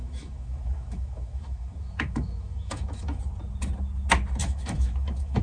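Plastic dash trim piece being pressed into place around a car stereo in a Honda Acty's dash: a scattered series of light clicks and knocks over a steady low hum.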